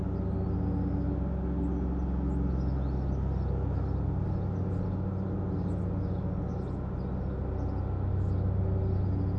at exactly 10am on a friday morning in summer the neighborhood fills with the sounds of lawnmowers.
Maribor, Slovenia, 15 June 2012, 10:32